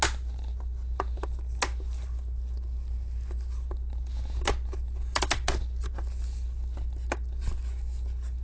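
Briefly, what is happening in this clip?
Plastic bottom cover of an HP laptop being pried off its palm rest: scattered sharp clicks of the retaining clips letting go, with stretches of plastic scraping and rubbing against plastic. A steady low hum runs underneath.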